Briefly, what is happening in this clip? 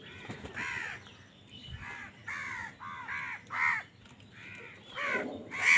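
House crows cawing, about a dozen harsh caws one after another from several birds.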